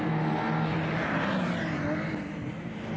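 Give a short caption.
Several race car engines running.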